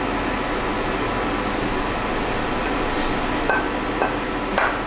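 Vegan omelette mixture frying in a pan, a steady hiss. In the last second and a half a metal utensil knocks sharply on the cookware a few times, each knock ringing briefly.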